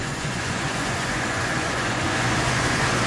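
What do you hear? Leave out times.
Rushing noise of road traffic, growing steadily louder.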